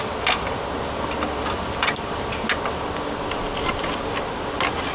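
Plastic bumper retainer clips on a Honda Civic being pried out with a flathead screwdriver: a handful of sharp clicks at irregular intervals.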